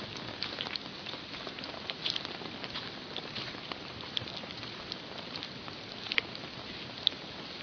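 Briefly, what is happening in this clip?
Light, windless rain falling, a faint steady hiss with scattered sharp drops ticking close by, a few louder than the rest.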